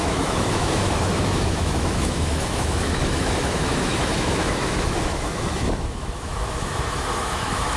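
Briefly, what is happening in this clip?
Express train passing at speed on a station through line: a steady rush of coach wheels clattering over rail joints.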